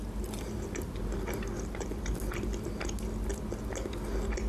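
Close-up chewing of soft mackerel, with wet mouth smacks and clicks at irregular intervals.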